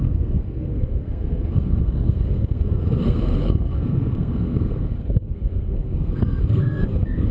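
Wind rushing over the microphone of a camera on a paraglider in flight, a steady heavy buffeting. Near the end a few faint short beeps step up in pitch.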